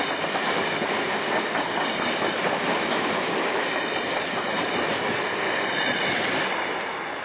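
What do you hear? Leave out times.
An Amtrak passenger train's stainless-steel cars roll past close by as the train leaves the station: a steady rumble and rush of steel wheels on rail.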